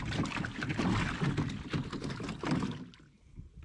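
Lake water splashing and sloshing beside a boat's hull as a hand works a caught bass back and forth to revive it. The splashing is loud and choppy and stops about three seconds in.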